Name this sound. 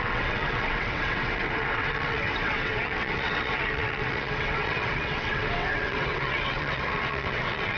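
airplane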